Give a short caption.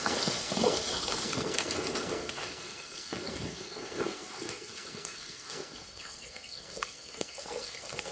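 Rustling of bamboo leaves and undergrowth with many small knocks and clicks as cut bamboo poles are handled and moved.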